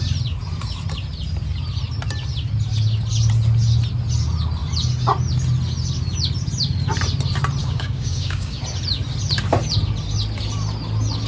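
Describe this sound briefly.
Chickens clucking with a steady stream of short high chirps, and now and then the clink of a metal spoon on a ceramic plate.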